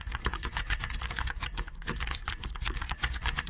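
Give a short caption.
Fast typing on a mechanical keyboard with clicky blue switches.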